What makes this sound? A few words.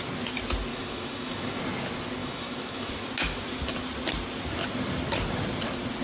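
trading cards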